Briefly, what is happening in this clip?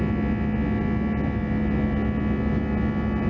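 Cabin noise of an Airbus A320-214 in the climb: its CFM56 turbofan engines running at climb power, heard from inside the cabin as a steady drone with a strong low hum and several steady higher tones over it.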